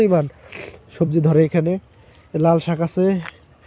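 Insects trilling in the garden, three short high trills of about half a second each, in the gaps of a man talking in Bengali in short phrases.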